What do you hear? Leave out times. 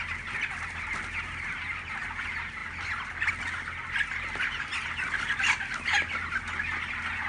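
A large flock of broiler chickens clucking and cheeping together in a dense, continuous chatter, with a few louder calls standing out now and then.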